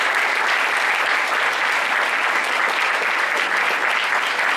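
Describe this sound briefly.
Audience applause: many people clapping together at a steady level.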